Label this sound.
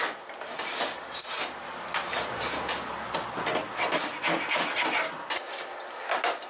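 file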